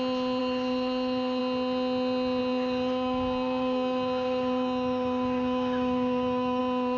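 A steady hum-like tone holding one unchanging pitch with its overtones, at a constant level throughout.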